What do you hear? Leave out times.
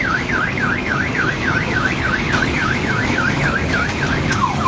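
Car alarm sounding over the steady rush of a flowing torrent of mud, water and debris. The alarm warbles rapidly up and down.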